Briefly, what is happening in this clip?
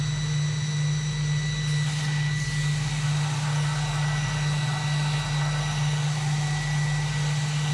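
Belt grinder motor running with a steady hum and whine.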